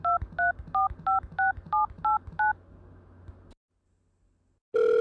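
Phone keypad dialing tones: nine quick two-tone beeps, about three a second, as a number is dialed. About five seconds in, a steady phone line tone begins as the call goes through.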